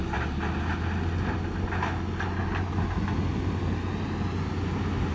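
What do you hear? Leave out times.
Heavy diesel dump truck engines running steadily.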